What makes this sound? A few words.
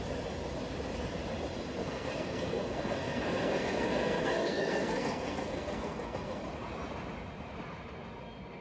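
freight train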